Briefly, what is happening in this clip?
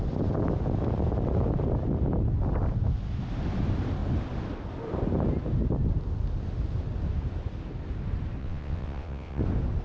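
Wind buffeting a helmet-mounted camera's microphone while riding downhill at speed, a steady loud rumble. Mixed in is the hiss of edges scraping over packed snow, swelling and fading with the turns.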